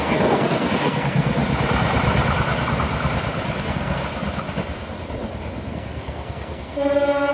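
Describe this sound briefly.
KAI diesel locomotive hauling the Progo passenger train passing at speed.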